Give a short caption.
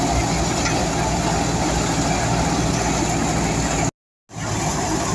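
Tractor-driven wheat thresher running.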